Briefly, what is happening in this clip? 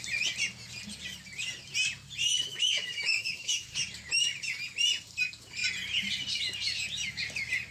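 A flock of young ducks peeping: a dense, continuous chatter of short high peeps.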